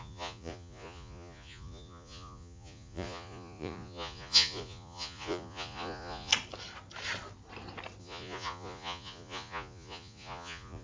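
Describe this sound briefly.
A person chewing food close to the microphone, a mouthful of rice with side dishes: irregular wet smacks and small crunches, with a few sharper clicks.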